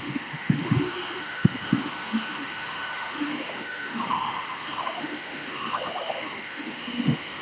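Vacuum cleaner running steadily with a high whine, with scattered light knocks as the floor head is pushed over carpet.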